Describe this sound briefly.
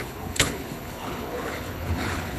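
Plastic wipe canisters and cardboard trays being handled on a packing line.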